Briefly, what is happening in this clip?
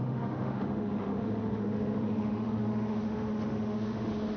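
Dodge Viper SRT-10 ACR's 8.4-litre V10 running at low revs as the car rolls slowly, a steady deep exhaust note.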